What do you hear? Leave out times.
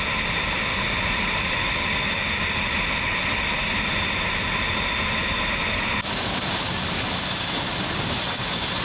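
Steady rush of wind and engine noise inside a C-17's cargo hold through the open paratroop door in flight.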